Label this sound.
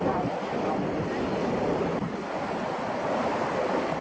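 ocean waves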